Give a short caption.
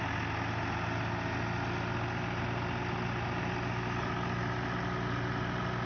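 Massey Ferguson 260 tractor's three-cylinder diesel engine running steadily under load, driving a stationary wheat thresher that is running along with it.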